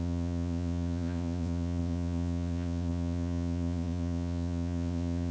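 Steady electrical mains hum: a low, even buzz with a stack of overtones that does not change.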